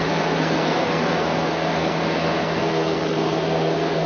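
Light aircraft's engine and propeller running steadily in cruise, heard from inside the cabin as a constant low drone with a wash of air noise.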